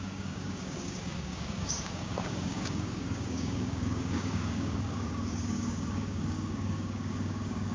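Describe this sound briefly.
Short, sharp high bird chirps, about half a dozen, scattered over a steady low drone of distant traffic.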